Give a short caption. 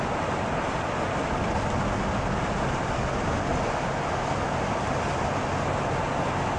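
Steady road noise of a car cruising on a freeway, heard inside the cabin: tyre and engine noise.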